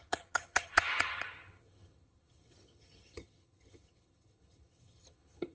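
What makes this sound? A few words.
bath bomb mold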